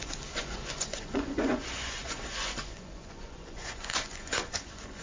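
Foam packaging sheet rustling as it is handled, then scissors cutting through the foam wrap, with one sharp snip about four seconds in and a few fainter snips after it.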